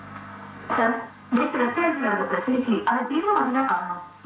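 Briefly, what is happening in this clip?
Film dialogue: a man speaking in short phrases.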